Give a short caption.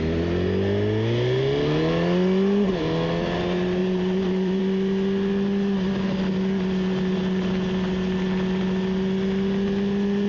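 Car engine running at low, steady revs.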